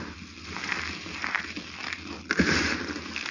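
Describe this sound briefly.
Hands squeezing and sifting a heap of dry, broken soap chips: a dense crunching and crinkling.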